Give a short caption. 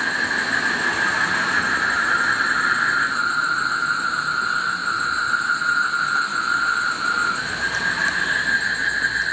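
A chorus of frogs calling at night: a dense, continuous high trilling that holds steady, its pitch stepping between two close bands now and again, with a fainter steady higher tone above it.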